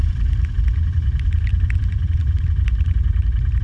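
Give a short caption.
ATV engine running steadily as the quad ploughs through a muddy, water-filled bog trail, a continuous heavy low rumble.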